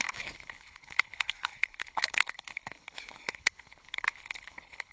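Water splashing and sloshing at the surface as a large speared pike is handled up close, with many sharp knocks and clicks throughout and louder splashes at the start and about two seconds in.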